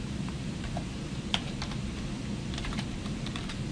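Typing on a computer keyboard: scattered key clicks, with a quicker run of keystrokes about three seconds in, over a low steady hum.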